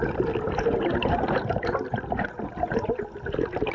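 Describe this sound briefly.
Scuba diver breathing through a regulator underwater: long rumbling streams of exhaled bubbles, broken by three short lulls.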